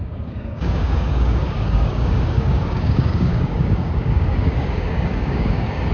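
Steady city street noise with a low traffic rumble, stepping up suddenly in loudness about half a second in.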